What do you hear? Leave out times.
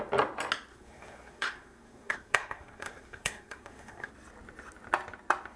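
Scattered clicks and light clatter of a screwdriver and small parts being worked on an opened portable radio's plastic case and circuit board, with several sharp taps spread through it.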